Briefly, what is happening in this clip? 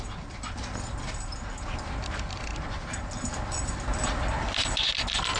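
Cairn terriers at play, with faint dog sounds and light clicks.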